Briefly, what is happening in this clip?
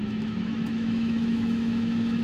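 Philips air fryer.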